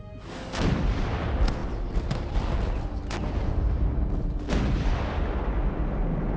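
Muzzle-loading fort cannons firing: a heavy boom about half a second in, then a run of sharp reports and another strong boom near the end, over a continuous low rumble.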